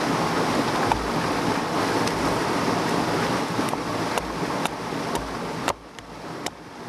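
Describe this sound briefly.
Small mountain stream cascading over rocks: a steady rush of water.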